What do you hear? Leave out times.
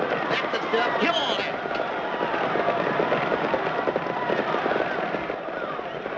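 Trotting horses' hooves clattering rapidly on a dirt track as harness-racing sulkies go by, with crowd shouting mixed in.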